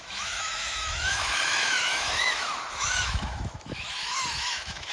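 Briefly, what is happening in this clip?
Radio-controlled model car's electric motor whining, its pitch rising and falling again and again as the car speeds up and slows down, over a low rumble.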